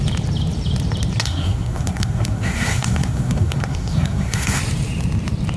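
Large wood campfire burning, with irregular sharp crackles and pops over a steady low rumble. The sound cuts off abruptly near the end.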